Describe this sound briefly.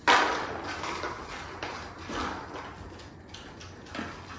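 A dog rummaging with its nose in a cardboard box lined with paper, rustling and bumping the cardboard.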